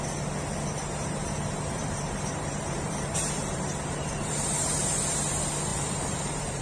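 Train at a station platform: a steady low hum and rumble that stops shortly before the end, with a click about three seconds in and a hiss of air soon after.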